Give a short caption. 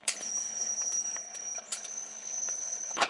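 Horizontal metal-cutting band saw cutting through square steel tube.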